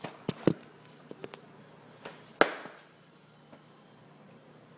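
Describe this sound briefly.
Knocks of a cereal box and phone being handled and set down on a hard kitchen countertop.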